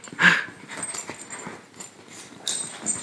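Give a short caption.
A small dog's breathy play noises as it goes after a cat, in three short bursts.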